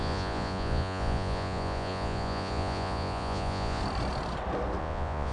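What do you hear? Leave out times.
Mountain bike rolling fast down a wet gravel forest trail.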